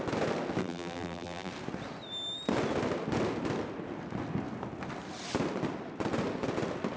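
Many aerial fireworks exploding at once: dense, continuous banging and crackling. There is a short high whistle about two seconds in, followed by a loud burst.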